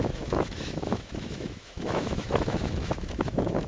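Wind buffeting a helmet-mounted camera's microphone as the snowboarder rides through deep powder, in uneven rumbling gusts with brief rushing swells, likely including the board hissing through the snow.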